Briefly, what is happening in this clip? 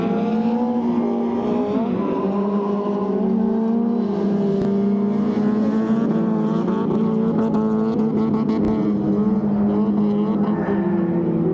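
Engines of several folkrace cars racing, their pitch rising and falling continuously as the drivers rev up, shift and lift off for the corners.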